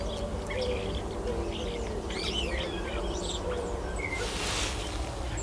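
Small wild birds chirping and calling, many short high calls scattered through, over a low steady background rumble, with a short burst of hiss about four and a half seconds in.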